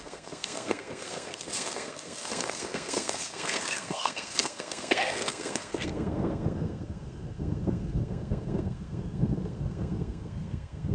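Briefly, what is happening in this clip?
Close rustling and scuffing.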